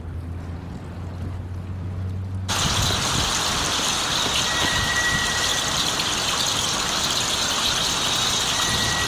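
Splashing water of a tiered garden fountain, heard first at normal level over a low hum. About two seconds in it jumps suddenly to a much louder, hissy rush as it is picked up through a paper parabolic sound-collector dish, microphone and amplifier, with a faint thin whine coming and going. It cuts off abruptly near the end.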